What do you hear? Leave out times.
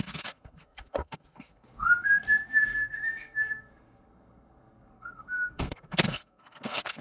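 Sparse knocks and clunks from handling a wall cabinet and a cordless drill.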